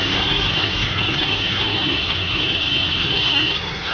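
Vehicle engines running on a muddy mountain track, with a low rumble under a steady high-pitched whine that cuts off shortly before the end.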